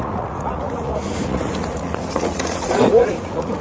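Indistinct talk of several people in the background over a steady wash of wind and highway traffic noise, with a few small clicks.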